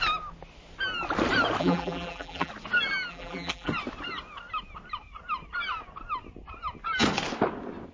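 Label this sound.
goose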